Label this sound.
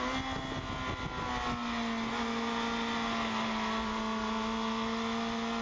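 motorcycle engine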